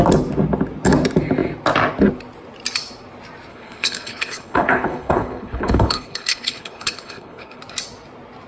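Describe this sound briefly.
Semi-automatic pistol being field-stripped and reassembled by hand: a long run of sharp metal clicks and clacks of the slide and parts, with heavier knocks of parts on a wooden tabletop coming in clusters.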